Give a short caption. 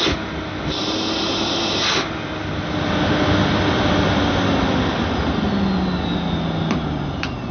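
Hoover Sensotronic 1000 (S3716) 900-watt cylinder vacuum cleaner running.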